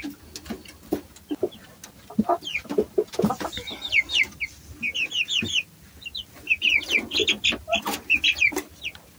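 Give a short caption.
Young chickens peeping faintly, in quick runs of short high chirps, with scattered soft knocks in between.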